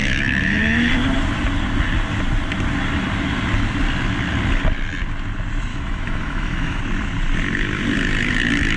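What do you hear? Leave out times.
Motocross dirt bike engine heard onboard under race riding, revving up and dropping back again and again as the rider shifts and opens and closes the throttle.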